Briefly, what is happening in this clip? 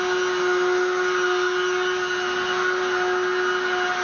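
Handheld electric heat gun running steadily, its fan motor giving an even-pitched whir over the rush of hot air. It is softening the plastic tabs of a honeycomb intake mesh so they can be bent over and set.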